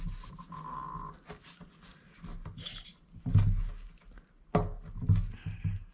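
Fuel pump module being forced by gloved hands into a fuel tank's opening against its greased seal ring, making short squeaks, a sharp knock just before five seconds and a few dull handling thumps; the module is a tight fit and won't seat fully.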